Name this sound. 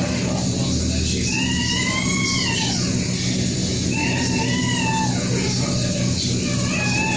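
cat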